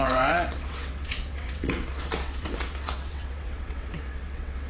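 A short wavering vocal hum, then several sharp taps and crinkles from a shrink-wrapped cardboard trading-card box being handled and turned over. A steady low electrical hum runs underneath.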